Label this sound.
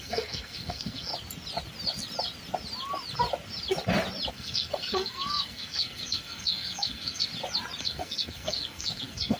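chicken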